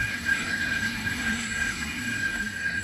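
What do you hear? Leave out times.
A radio-controlled model speedboat's motor whining steadily as the boat runs across the pond.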